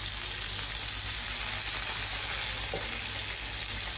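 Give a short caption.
Marinated chicken pieces sizzling in hot oil in a shallow nonstick pan.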